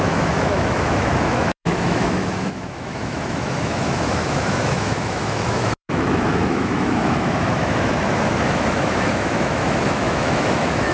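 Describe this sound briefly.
White-water river rapids rushing, a loud, steady wash of water mixed with wind buffeting the microphone.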